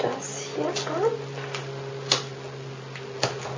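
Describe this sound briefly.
Crinkling and crackling of a clear plastic sticker sheet as stickers are peeled from their backing and pressed onto a paper planner page, with many small clicks and taps.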